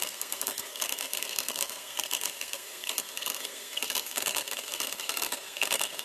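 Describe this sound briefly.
Chalk writing on a chalkboard: a continuous run of short scratches and taps as letters are written out.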